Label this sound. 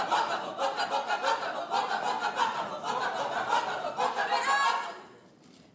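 crowd laughter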